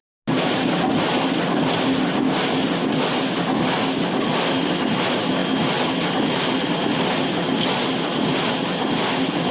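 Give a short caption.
Bobst 102 BMA hot foil stamping press (1998).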